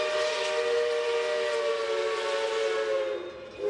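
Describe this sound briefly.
Reading & Northern 425's replica CNJ three-chime steam whistle blowing a chord of several notes.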